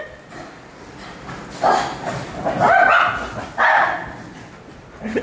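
A dog barking: three loud barks about a second apart.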